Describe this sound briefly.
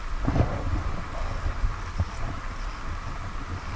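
Ski boots crunching and ski pole tips planting in packed snow during a walk along a bootpack: irregular sharp knocks and crunches, with a steady low wind rumble on the microphone.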